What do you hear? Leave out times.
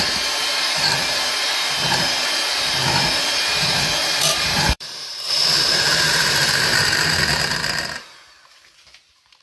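Electric hand mixer running steadily, its beaters whisking egg yolks and powdered sugar in a stainless steel pot to whip the mix until it doubles in volume.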